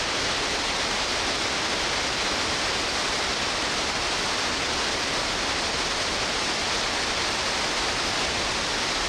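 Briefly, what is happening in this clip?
Snoqualmie Falls in flood, a steady, loud rush of water pouring over the falls and churning in the river below, with the river near major flood stage.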